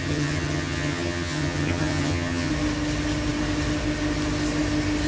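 A steady machine hum with one constant low tone over a faint, even rumble.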